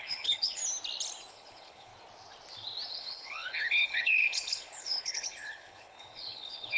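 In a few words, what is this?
songbird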